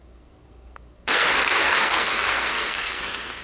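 Audience applause that starts suddenly about a second in and slowly dies away, coming from a video clip played through the room's loudspeakers.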